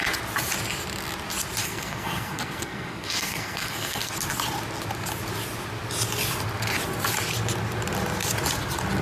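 Pages of a thick photobook being handled and turned by hand: a quick cluster of crisp paper clicks at the start, then soft paper rustles and slides, one page turning a few seconds in. A faint low hum runs underneath.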